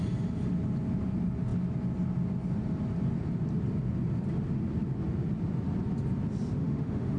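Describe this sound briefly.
Cabin noise of an Airbus A350-900 taxiing: a steady low rumble with a faint steady whine above it and a few light clicks.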